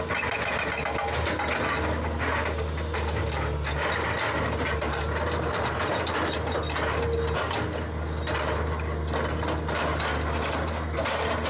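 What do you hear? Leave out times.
Hydraulic breaker hammer on a Komatsu PC220 excavator pounding rock in rapid repeated blows, over the steady run of the excavator's diesel engine.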